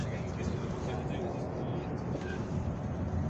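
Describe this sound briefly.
Steady low rumble of a moving coach heard from inside the cabin, engine and road noise together, with indistinct passenger chatter over it.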